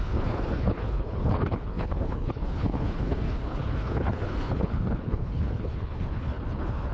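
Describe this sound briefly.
Motorcycle riding along the road, engine and road noise under heavy wind buffeting on the microphone.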